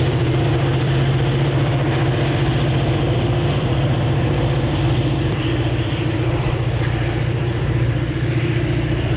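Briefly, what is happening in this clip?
Diesel locomotive of a Metra commuter train running steadily, a loud, even drone with a low hum that holds throughout.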